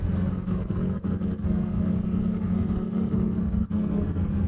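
Snowmobile engine running steadily at cruising speed along a trail, a constant low engine note.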